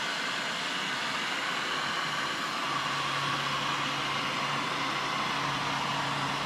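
Electric heat gun blowing steadily, its fan and heating element running as it is held against a tail light to heat the tint film. A low hum joins about two and a half seconds in.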